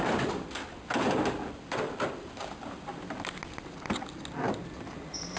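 Wheeled hospital bed being pushed, its frame rattling and knocking in irregular bumps. The loudest bump comes about a second in, and a sharp click a little past halfway.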